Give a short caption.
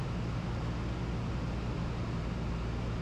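Cessna light aircraft's piston engine and propeller running steadily, heard inside the cabin as an even drone with air noise.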